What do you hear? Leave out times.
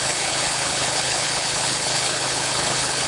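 Portable two-post bandsaw mill running, its engine driving the band blade as it cuts lengthwise through a log.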